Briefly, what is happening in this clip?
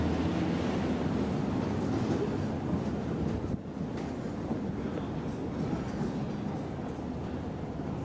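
Tourist road train (a small tractor pulling open carriages) rumbling and rattling over cobblestones as it drives off.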